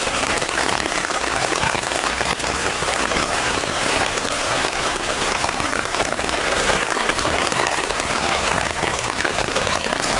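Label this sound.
rain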